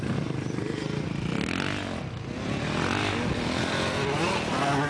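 Small off-road engines of a quad ATV and a dirt bike revving, the pitch rising and falling over and over as the riders throttle up and back off.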